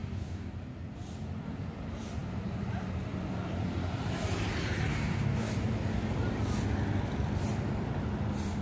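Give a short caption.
Road traffic: engines of passing motor vehicles running, swelling and fading as they go by.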